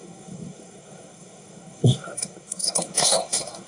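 Screw cap being twisted off a glass ink bottle: a sharp click about one and a half seconds in, then a short run of light scrapes and clicks about a second later.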